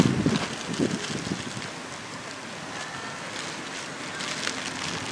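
Plastic packaging rustling and crinkling in scattered bursts as a taped parcel is cut open with a utility knife, over a steady outdoor hiss.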